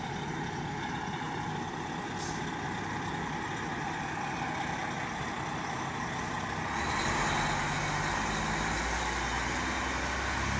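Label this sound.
fire truck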